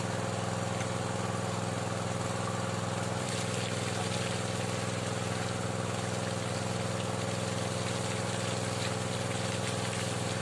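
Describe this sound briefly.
Small engine-driven water pump running steadily, pushing water down the drill pipe during hand-turned bore-well drilling, with muddy water splashing and trickling out around the pipe.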